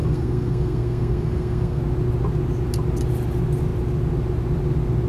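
Steady low background hum, with a few faint light handling clicks about halfway through.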